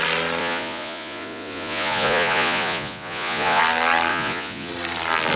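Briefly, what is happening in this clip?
Align T-Rex 600E Pro DFC electric RC helicopter in flight, its main rotor spinning at about a 2600 rpm head speed over the high whine of the electric motor. The pitch and loudness rise and fall over and over as the helicopter passes and manoeuvres.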